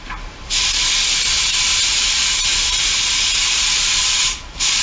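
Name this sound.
spray gun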